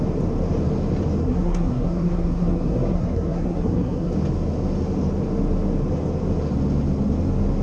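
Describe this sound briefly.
Ponsse forestry harvester's diesel engine and hydraulics running steadily, heard from inside the cab as a continuous drone with several steady tones while the boom and harvester head work.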